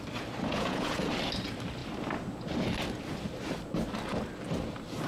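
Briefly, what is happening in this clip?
Rustling and soft knocks from a fabric pet carrier being handled and pushed into place on a truck's back seat, with several sharper bumps spread through.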